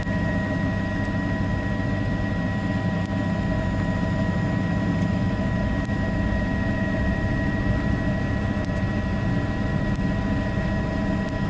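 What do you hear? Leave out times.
An engine running steadily: a low drone with several constant high whining tones over it, unchanged throughout.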